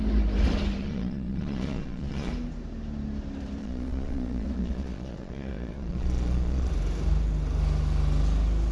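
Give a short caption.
Alexander Dennis Enviro200 single-deck bus under way, heard from inside the saloon: diesel engine and Allison automatic gearbox whining, the pitch rising and falling as it moves through the gears, over a steady low rumble with a few knocks from the body.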